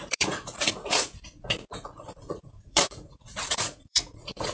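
Foil-and-plastic wrapper of a trading card pack crinkling and rustling in gloved hands as it is handled and opened, in short irregular bursts.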